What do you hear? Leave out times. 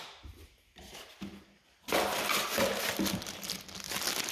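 Plastic packaging crinkling and rustling as it is handled. It comes as a few short rustles.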